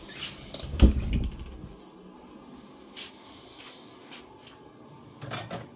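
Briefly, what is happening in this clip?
Kitchen handling knocks and clatters.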